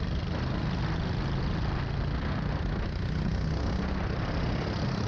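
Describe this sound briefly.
Go-kart engine running hard at racing speed, heard from a camera mounted on the kart itself, loud and steady throughout with a dense rushing noise over the engine note.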